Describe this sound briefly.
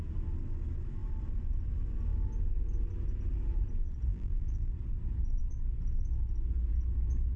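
Bus engine and road rumble heard inside the cabin of a moving single-deck bus: a heavy, steady low rumble, with the engine note rising and falling as the bus drives on.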